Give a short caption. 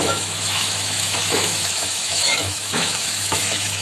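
Mutton pieces frying in hot oil with ginger-garlic paste in a metal pot: a steady sizzle that slowly builds, with a metal spoon scraping and clinking against the pot several times as the meat is stirred.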